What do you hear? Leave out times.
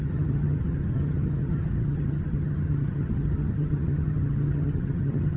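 Boeing 787-10 cabin noise during descent: the steady rumble of the engines and airflow, heard inside the cabin.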